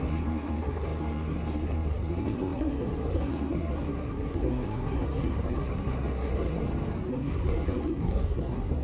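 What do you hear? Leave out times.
Dennis Trident double-decker bus's diesel engine and Voith four-speed automatic gearbox running under way, heard from inside the upper deck: a steady low drone with whining tones that shift in pitch several times.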